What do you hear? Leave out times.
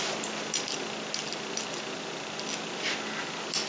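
A small hand screwdriver driving a tiny screw to fix a limit switch onto a 3D-printer frame plate, with faint scattered clicks and ticks of the tool and small parts being handled.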